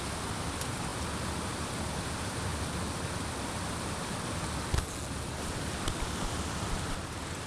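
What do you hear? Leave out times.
Water spilling steadily over a small weir, a continuous rushing noise, with a few brief knocks of handling.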